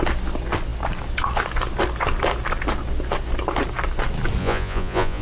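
Close-miked chewing of a mouthful of kimchi with rice: irregular mouth clicks, a few each second.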